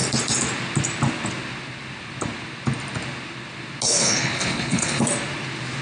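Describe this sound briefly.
Keystrokes on a computer keyboard as a password is typed.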